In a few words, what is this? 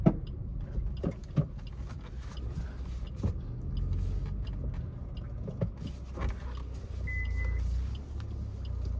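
car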